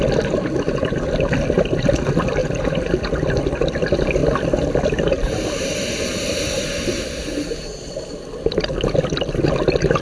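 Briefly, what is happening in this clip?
Underwater ambience on a scuba dive: a steady rushing, crackling background, broken a few times by the loud bubbling rush of a diver's scuba regulator exhaust.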